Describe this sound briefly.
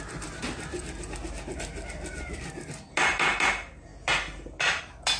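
Cheese being grated on a small handheld round grater.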